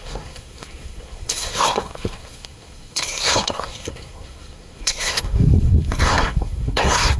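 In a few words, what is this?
spatula stirring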